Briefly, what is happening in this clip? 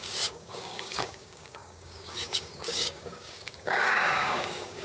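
A hand rubbing and wiping a grimy data plate on a boiler's metal casing, cleaning it so it can be read. It makes scattered scuffs and clicks.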